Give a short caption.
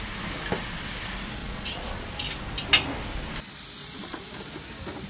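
Cabbage and meat sizzling in a hot iron wok with a steady steamy hiss, broken by a few sharp clanks of the metal ladle and spatula against the pan.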